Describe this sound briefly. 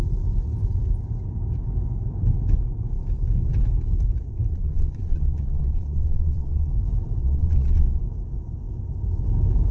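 Low rumble of a car's engine and tyres heard inside the cabin while driving downhill on a narrow mountain road, swelling and easing gently, with a few faint clicks and rattles.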